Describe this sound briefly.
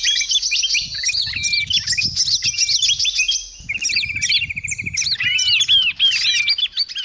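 A bird-lure recording of many small songbirds chirping, whistling and trilling over one another without pause, sold as a mix of kutilang emas (a bulbul) and small birds.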